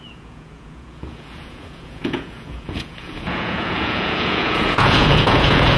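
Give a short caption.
A couple of light knocks.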